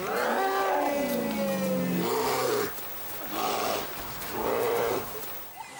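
Bears roaring: one long call falling in pitch, then two shorter calls.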